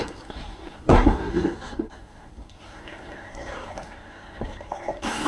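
A loud metal clunk as a saucepan of hot boiled eggs meets a stainless-steel sink, followed by a few lighter knocks. Near the end the tap comes on and runs steadily into the pan over the eggs, cooling them.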